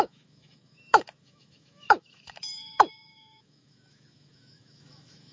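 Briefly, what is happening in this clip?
Watercock giving a series of short, sharp 'tok' calls.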